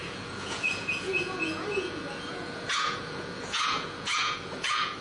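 Labrador puppy yelping in short, sharp barks, four times in the second half, a frightened puppy being held still for a vaccination injection. A faint row of short high peeps comes about half a second in.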